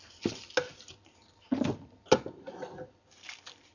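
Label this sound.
plastic coils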